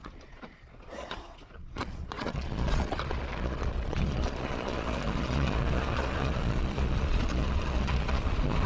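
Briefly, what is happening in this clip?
Mountain bike riding over a rough, rocky dirt trail, with a heavy low rumble and a constant clatter of tyres and rattling parts.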